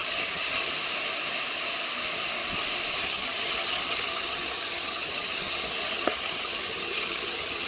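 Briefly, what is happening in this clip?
Waterfall pouring down a rock face.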